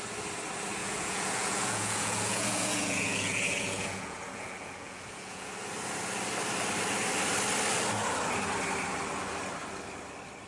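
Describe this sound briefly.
1963 Ford F-Series pickup's V8 engine running.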